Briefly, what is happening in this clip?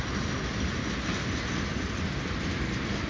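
BNSF mixed freight train's cars rolling past at a distance: a steady rumble of steel wheels on rail with occasional faint clicks.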